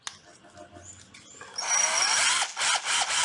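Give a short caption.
Used Hitachi FDS 12DVC 12 V cordless drill test-run: after a few light handling clicks.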